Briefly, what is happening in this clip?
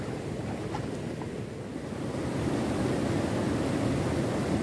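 Small river waterfall rushing steadily into a pool, heard up close as a loud, even wash of water.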